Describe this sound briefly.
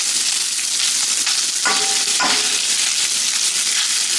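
Crumbled pan sausage and bacon frying in grease in a stainless steel skillet: a steady sizzle.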